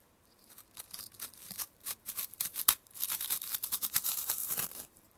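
Crisp crunching of an Umaibo puffed corn stick being bitten and chewed close to an earphone microphone: a dense run of sharp crackles for about four seconds, with one loud snap about halfway through, then it stops.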